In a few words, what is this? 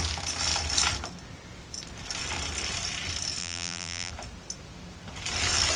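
roller blind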